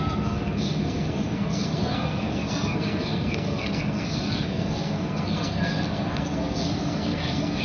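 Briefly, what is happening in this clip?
Small birds chirping repeatedly in short high notes over a steady low hum.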